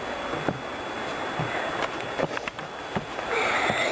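Steady rushing of lake water at the shore, with a few light knocks.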